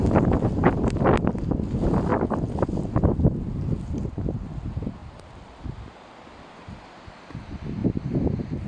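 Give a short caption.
Wind of a heavy snowstorm buffeting a phone's microphone in gusts.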